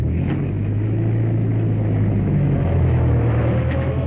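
Vintage farm tractor's engine running with a steady low drone, shifting slightly in pitch as it drives past.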